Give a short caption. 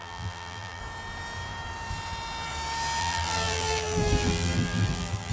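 Whine of an RC park-jet model's electric motor and propeller in flight, growing louder as it comes close.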